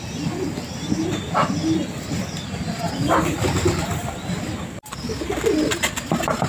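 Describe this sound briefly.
Pigeons cooing again and again.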